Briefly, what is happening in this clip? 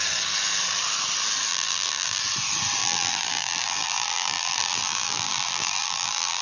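Honda HHH 36 AXB cordless battery hedge trimmer running and cutting into a dense hedge, a loud steady high buzzing hiss.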